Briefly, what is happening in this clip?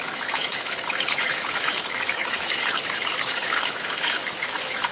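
A small hillside stream trickling and splashing over stones: a steady babble of many small splashes.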